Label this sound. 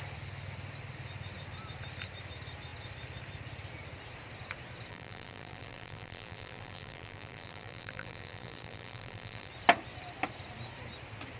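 outdoor ambience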